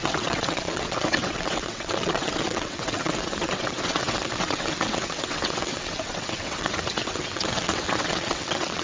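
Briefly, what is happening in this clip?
Steady rain falling on leaves, plant pots and wet paving, heard as an even hiss with many small drop hits.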